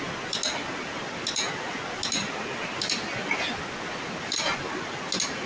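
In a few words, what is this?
computer mouse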